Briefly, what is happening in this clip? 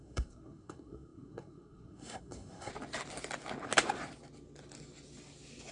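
McDonald's paper food packaging being handled and opened.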